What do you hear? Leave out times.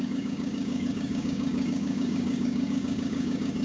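Carburetted car engine running at a steady idle, an even, unchanging firing note.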